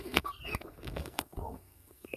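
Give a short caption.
Newly hatched chicks peeping under a broody yellow Cochin hen: many short, high chirps that slide downward, with a few low clucks from the hen.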